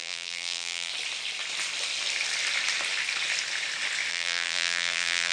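Breadcrumbed chicken breasts shallow-frying in hot oil in a frying pan while being turned with tongs: a dense crackling sizzle that grows steadily louder.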